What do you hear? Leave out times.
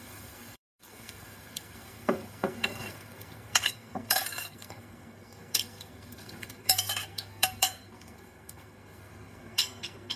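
A plate and utensil clinking against a pot as shrimp heads and shells are scraped into water on the stove. There are about a dozen sharp clinks, spaced irregularly, over a steady low hum.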